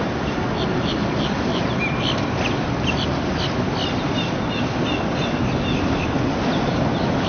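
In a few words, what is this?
bird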